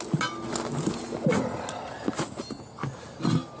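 Steel tire irons (spoons) clinking and knocking against a steel wheel rim as a tire is levered off it by hand. There are several sharp, irregular metal knocks, spaced unevenly a fraction of a second to about a second apart.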